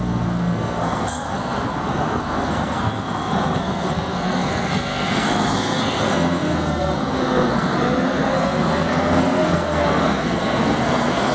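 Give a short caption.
Street traffic.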